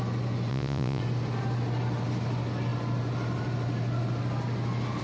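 Mold-A-Rama coin-operated souvenir machine running with a loud, steady low hum as it molds a hot-plastic figure.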